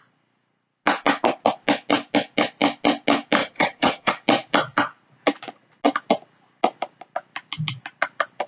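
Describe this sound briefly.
Screwdriver jabbing over and over at a plastic bottle.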